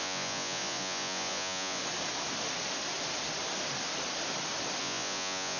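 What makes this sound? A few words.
waterfall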